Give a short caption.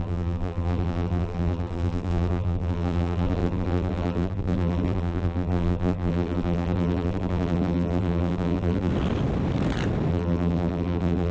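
Wind buffeting the microphone loudly, with an ATV engine running underneath.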